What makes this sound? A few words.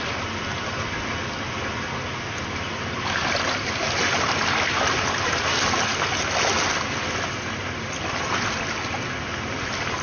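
wading water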